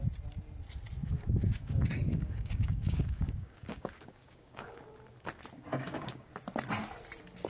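Footsteps over stony, frozen ground with a low rumble on the microphone for the first half. Then a few short clucks from hens near the end.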